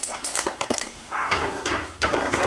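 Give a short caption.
Cardboard and packaging being handled: a string of small clicks and taps as a hand reaches into a cardboard display box of mystery-mini blind boxes.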